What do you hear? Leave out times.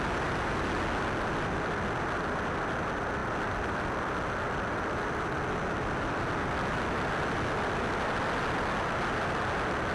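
Loud, steady wind and propeller noise from an FPV model aircraft in flight, recorded by its onboard camera, with a faint motor hum underneath.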